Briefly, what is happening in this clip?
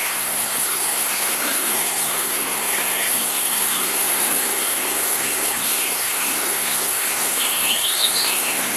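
Steady high-pitched meadow insect sound, like crickets or grasshoppers stridulating.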